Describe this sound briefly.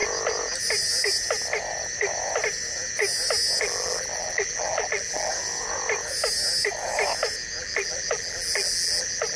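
Australian green tree frogs croaking in a quick series.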